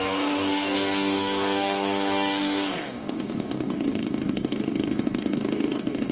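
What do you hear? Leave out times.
Engine of a 37% scale Ultimate biplane model, turning its propeller while the plane is held on the ground.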